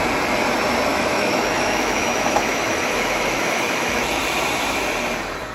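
Countertop blender motor running at full speed, pureeing canned pears, milk and cream cheese into a smooth liquid batter. It runs steadily, then winds down near the end.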